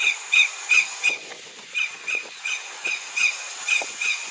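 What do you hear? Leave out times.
Greater yellowlegs alarm call.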